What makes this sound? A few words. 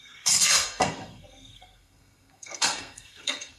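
food into pot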